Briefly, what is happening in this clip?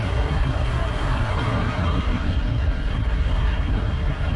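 Steady wind rumble on the microphone and road noise from moving along the route.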